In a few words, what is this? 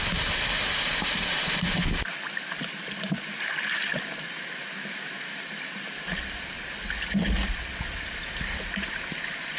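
river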